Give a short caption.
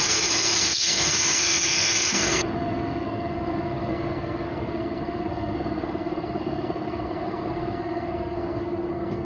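The electric motor of a small plastic blow molding machine comes on with a click and runs with a steady hum.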